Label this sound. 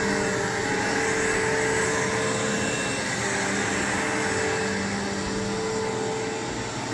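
vacuum cleaner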